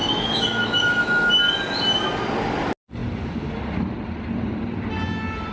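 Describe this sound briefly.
New York City subway train running with its wheels squealing in high, shifting tones over steady rumble.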